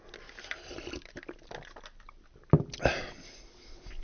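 Drinking dark soda from a glass close to the microphone: quiet sips and swallows, then a sharp knock and a louder noisy stretch about three seconds in.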